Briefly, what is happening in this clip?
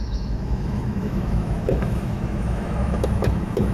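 Sharp plastic clicks from a Toyota Sienta's cabin fittings being handled: the sun visor and the overhead dome-light switch. There are about eight separate clicks.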